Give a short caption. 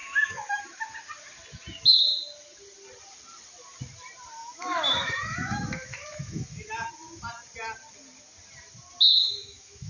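Volleyball rally.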